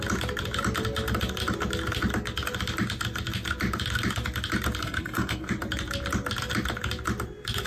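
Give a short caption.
Continuous typing on a custom top-mount tenkeyless mechanical keyboard (LifeZone LZ XE) with an aluminium plate, lubed and filmed Cherry MX Brown tactile switches and GMK ABS keycaps. It is a dense, unbroken stream of keystroke clacks.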